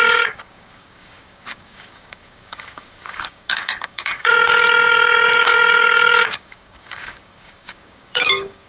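Telephone ringback tone of an outgoing call ringing unanswered: two-second rings, one every six seconds. Between the rings there are a few faint clicks and one short falling beep.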